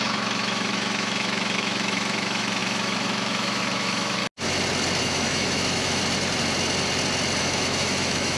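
Farm machinery engine running steadily, in two stretches split by a brief cut about halfway through; the second stretch carries a deeper hum.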